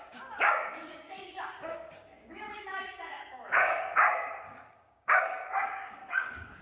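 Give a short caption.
A dog barking repeatedly: about ten sharp, high-pitched barks, several in quick pairs.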